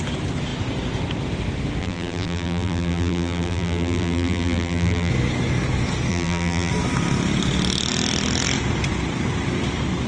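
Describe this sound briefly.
Street traffic passing close by: engines of a minibus, auto-rickshaws and motorcycles over a steady road rumble.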